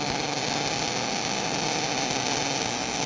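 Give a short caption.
MIG (gas metal arc) welding arc running steadily as a bead is laid down a butt joint between two metal plates, solid wire under a 75% argon / 25% CO2 shielding gas in short-arc transfer.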